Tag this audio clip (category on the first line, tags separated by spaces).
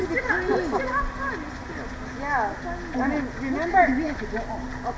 Soundscapes > Nature
data-to-sound modified-soundscape natural-soundscape nature phenological-recording